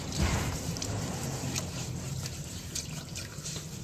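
A hand scrubbing soapy water over a steel wheel rim, with wet rubbing and dripping. The suds are there to wash off leaked gear oil and grease.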